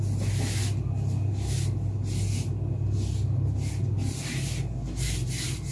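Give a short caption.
Hands rubbing and smoothing fondant icing over a cake: irregular short brushing strokes, over a steady low hum.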